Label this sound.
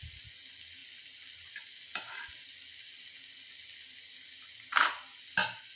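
frying oil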